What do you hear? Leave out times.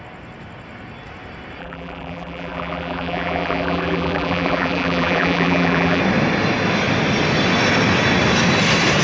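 Twin-engine jet airliner on final approach flying low overhead, its engines swelling from a distant rush to a loud roar with a whine that shifts in pitch as it nears.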